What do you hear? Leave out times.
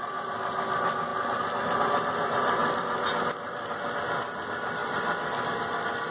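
Model freight train rolling past on the layout: a steady mechanical whir and rattle of the cars' wheels running on the track.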